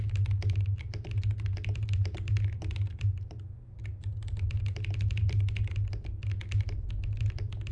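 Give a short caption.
Typing on an aluminum-case Alice-layout mechanical keyboard with lubed Jwick Black linear switches and PBT keycaps. The keystrokes come fast and continuous.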